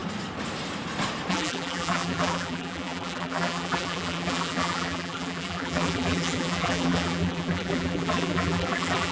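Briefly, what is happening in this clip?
Freight train of open wagons rolling past at speed.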